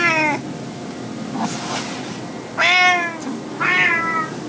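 A domestic cat meowing three times, each meow short and falling in pitch: one at the start, then two close together about two and a half and three and a half seconds in.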